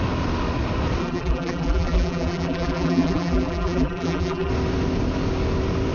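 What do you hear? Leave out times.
Dirt bike engine running under way, its pitch rising and falling gently with the throttle, over a steady rushing noise.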